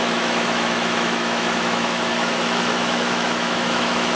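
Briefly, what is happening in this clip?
Light aircraft's engine running steadily in cruise, heard on board: a constant drone with an even hiss of air over it.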